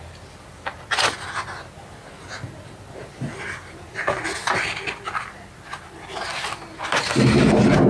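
Paper handling on the pages of a coloring book: a few light crackles and rustles, then a louder page turn near the end.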